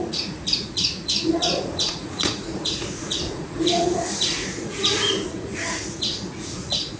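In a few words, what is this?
bird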